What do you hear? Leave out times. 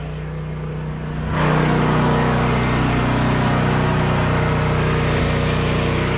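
Portable generator's engine running steadily at a constant speed.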